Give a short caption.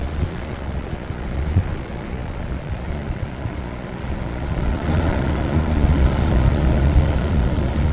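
Sea surf breaking and washing up on a rocky shore in a continuous wash.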